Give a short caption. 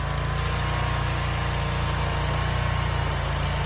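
Vermeer stump grinder's engine running steadily at working speed as the machine grinds a stump.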